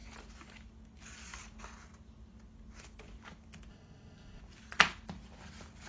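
Paper handling: the pages of a thin paperback book rustling and brushing as it is closed and turned over, and its cover sliding on a wooden tabletop. One sharp knock about four and a half seconds in is the loudest sound.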